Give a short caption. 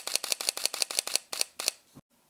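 Sony a7 IV mechanical shutter firing in continuous burst.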